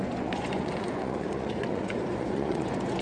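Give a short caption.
Steady rumbling noise of a bicycle rolling over a rough dirt path, with scattered faint rattles and clicks.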